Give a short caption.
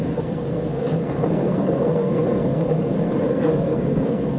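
Class 628 diesel multiple unit running on the line, heard from the cab: steady engine and wheel-on-rail noise that grows gradually louder.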